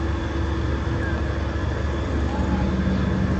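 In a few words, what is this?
motor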